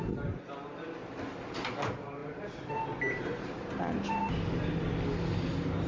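Microwave oven being loaded and started: a sharp clunk of the door shutting about two seconds in, a few short keypad beeps, then a steady low hum from the oven running over the last second and a half.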